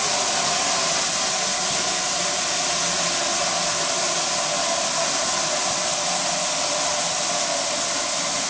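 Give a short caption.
GWR 2884-class 2-8-0 steam locomotive 3803 releasing a steady, unbroken hiss of steam while moving slowly, with no exhaust beats.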